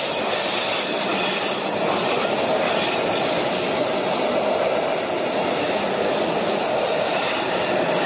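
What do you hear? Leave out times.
Locomotive-hauled passenger train passing close by on a curve, its coaches rolling past with a steady, continuous noise of wheels on rails.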